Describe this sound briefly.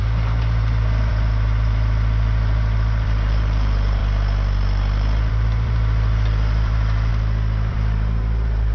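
Komatsu PC60 mini excavator's diesel engine running steadily under digging load, with a few light clanks from the bucket working soil.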